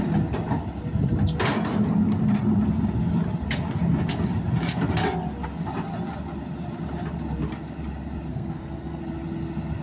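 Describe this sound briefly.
Hitachi hydraulic excavator's diesel engine running under load as it digs and swings.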